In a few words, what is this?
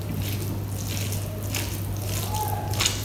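food mixing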